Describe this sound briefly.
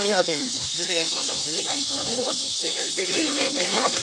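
Steady high-pitched insect chorus, an even hiss that runs unbroken.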